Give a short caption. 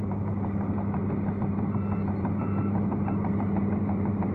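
Komatsu D65PX crawler dozer's diesel engine running steadily under load as it pushes earth, getting louder as the machine comes closer.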